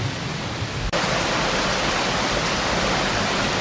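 Steady, low hiss of outdoor background noise with no distinct events; its tone changes abruptly about a second in, at an edit.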